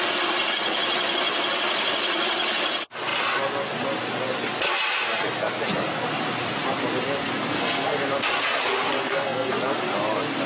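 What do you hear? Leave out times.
Hydraulic oil press running with a steady mechanical noise as it builds pressure, under indistinct talk.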